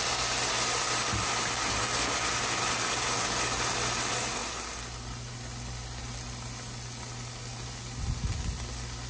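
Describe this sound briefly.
Green beans sizzling in oil in a stainless steel skillet.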